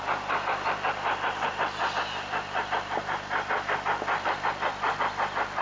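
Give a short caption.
Distant steam locomotive working steadily, its exhaust beats coming as a fast, even chuffing that keeps up without a break.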